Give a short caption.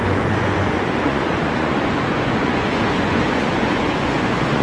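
Steady distant rumble of trains running through a large railway yard, mixed with city traffic noise.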